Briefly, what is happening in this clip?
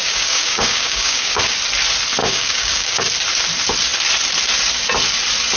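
Fried potatoes, bacon and eggs sizzling in a frying pan while a wooden spatula stirs and scrapes through them, with irregular sharp knocks of the spatula against the pan.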